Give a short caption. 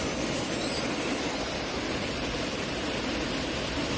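Three small turbojet engines on a go-kart running hard: a steady rushing roar with a high turbine whine that dips in pitch and climbs back several times as engine speed drops and recovers.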